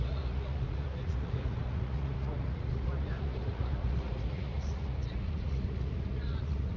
The Leas, Folkestone, Regno Unito - GG FolkestoneLeasTerrace 190524-h13-35
May 24th 2019, h 13:35. Standing on Folkestone Leas Terrace, short walking around, then walking east. Binaural recording Soundman OKMII